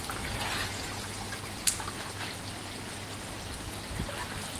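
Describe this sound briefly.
Floodwater trickling and running steadily, with scattered small clicks and splashes.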